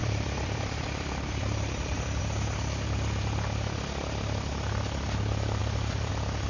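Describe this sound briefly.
Small electric motors of a Lego Mindstorms model airplane running steadily, spinning its propeller.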